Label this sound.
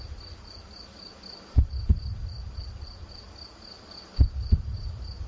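heartbeat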